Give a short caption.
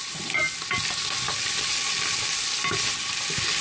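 Turkey pieces and sliced carrots sizzling in oil in a stainless steel pan.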